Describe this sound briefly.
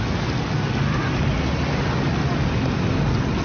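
Wind buffeting the microphone over small waves lapping and breaking at a lake shore, a steady noise without pauses.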